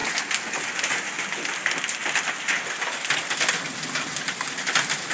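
Hail falling with heavy rain: a steady rush of rain with many sharp, irregular clicks of hailstones striking the porch and the wet pavement.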